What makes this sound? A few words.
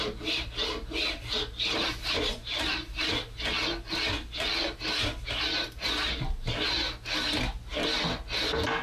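English wheel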